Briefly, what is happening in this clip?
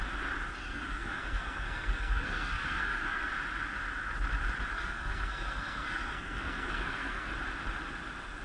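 Rushing air from paraglider flight buffeting the camera microphone: a heavy, gusty low rumble with a hiss above it, rising and falling unevenly.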